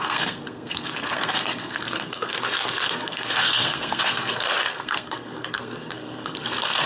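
Small clear plastic bags of diamond-painting drills crinkling as they are handled and laid out, an irregular run of soft crackles.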